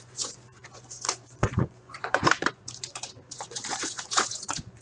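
Hands opening a cardboard box of hockey card packs and handling the packs: irregular rustling, tapping and scraping of cardboard and wrappers, with many short clicks.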